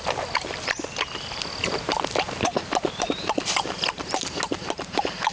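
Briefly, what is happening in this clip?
Close-up eating sounds.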